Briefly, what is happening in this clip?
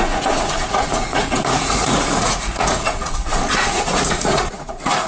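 Clattering, scraping and clicking from the metal casing and plastic parts of an electric panel radiator being handled and opened up to reach its control board.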